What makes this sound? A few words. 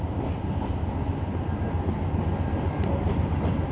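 passenger train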